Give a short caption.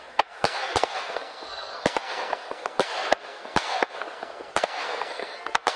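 Nico 'Tornado Fire' 50-shot firework battery firing.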